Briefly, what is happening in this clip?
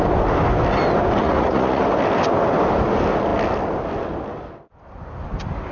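Boeing 787 airliner landing, its jet engines making a steady noise through touchdown and rollout.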